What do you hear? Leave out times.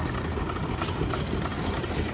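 A 12 hp single-cylinder stationary diesel engine running steadily with a regular knocking beat as it belt-drives a piston pressure-washer pump.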